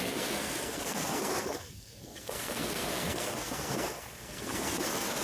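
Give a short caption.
Sea waves washing onto the shore.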